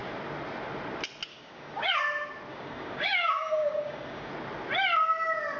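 A steady hiss stops about a second in, followed by two clicks. Then an African grey parrot gives three meow-like calls, each rising and then falling away, mimicking a cat.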